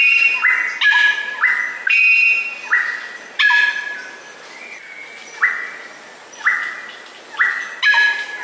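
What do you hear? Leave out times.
Greater racket-tailed drongo singing.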